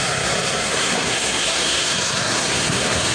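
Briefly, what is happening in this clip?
Honda GX35 35cc four-stroke engine on a go-kart, running loud.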